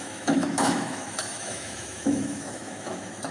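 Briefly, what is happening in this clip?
Metalwork on an air-conditioning unit's sheet-metal housing.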